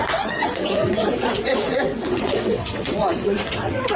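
Many people talking at once as a congregation greets and hugs, with a couple of sharp claps or knocks.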